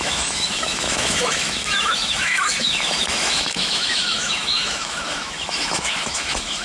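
Birds chirping and calling over a steady outdoor hiss, with two sharp clicks, one at the start and a louder one about three and a half seconds in.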